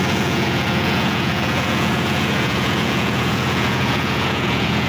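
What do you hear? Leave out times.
Sonalika DI-50 RX Supreme tractor's diesel engine running steadily as the tractor is driven across a wet, muddy field, heard from the driver's seat.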